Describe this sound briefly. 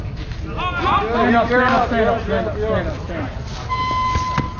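Indistinct shouts and chatter of people across an outdoor ball field, with one long held call and a few short steady high tones now and then.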